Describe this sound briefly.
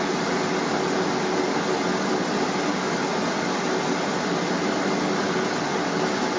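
A forge running: a loud, steady rushing roar of air with a faint hum in it, no hammer blows.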